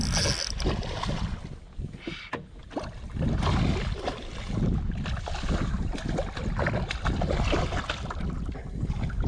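Wind buffeting the microphone while a hooked redfish is reeled in on a spinning reel, with the fish splashing at the surface near the end.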